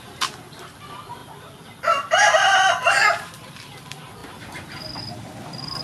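A rooster crowing once, a loud call lasting about a second and a half, about two seconds in. Short high peeps follow about once a second in the second half.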